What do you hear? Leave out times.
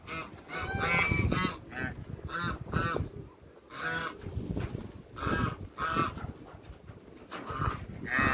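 Barnacle geese calling: a string of short honks, a dozen or so, singly and in quick runs, with brief pauses between.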